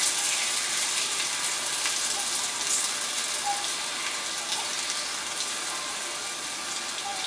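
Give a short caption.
Batter-coated strips of raw jackfruit deep-frying in hot oil, a steady sizzle with small crackles and pops.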